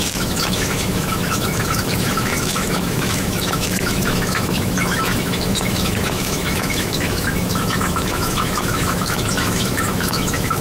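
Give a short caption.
A domestic cat grooming herself close up, her tongue and mouth working her fur in an irregular run of small wet clicks, over a steady low hum.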